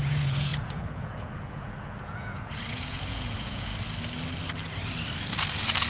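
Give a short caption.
A toy remote-control dirt bike's small electric motor whirring as it sets off across the pavement.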